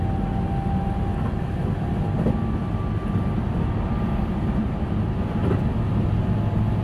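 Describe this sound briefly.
Keihan 8000 series electric train running at speed, heard from inside a passenger car: a steady rumble of wheels on rail.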